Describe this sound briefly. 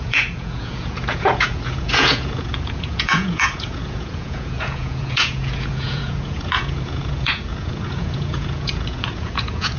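Close-miked eating sounds from a seafood boil mukbang.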